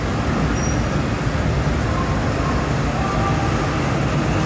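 Steady low rumble of the car ferry KM Kirana VII's engines as it manoeuvres to berth, swinging its stern toward the quay.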